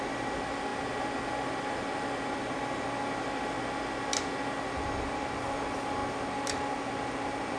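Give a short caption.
Steady fan and electrical hum of an idle Mazak CNC lathe.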